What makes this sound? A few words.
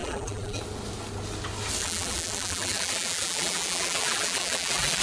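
griddle frying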